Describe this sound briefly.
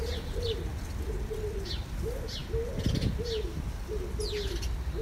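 Small garden birds chirping in short repeated notes.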